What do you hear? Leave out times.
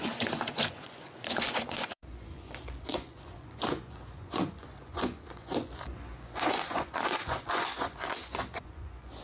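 Hands squeezing and pressing slime and modelling clay, making dense runs of crackling, crinkling and sticky popping. The sound changes several times, with short quiet breaks between.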